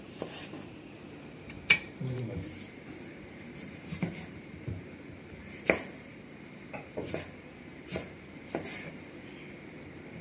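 Kitchen knife cutting through tomatoes and tapping on a plastic chopping board: irregular sharp clicks about one a second, the loudest about one and a half seconds in.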